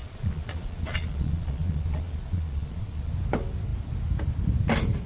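Thin sheet-steel outer jacket of a tank water heater being bent and pulled off by hand. It gives a handful of sharp metallic clicks and clanks, the louder ones about three and four and a half seconds in ringing briefly, under a low rumble.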